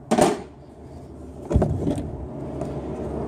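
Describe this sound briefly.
Plastic air filter box knocking and clunking as it is worked up out of its rubber mounting grommets: a string of small clicks.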